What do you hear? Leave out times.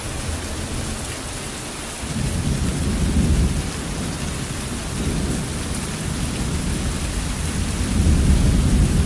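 Steady rain falling through a thunderstorm, with thunder.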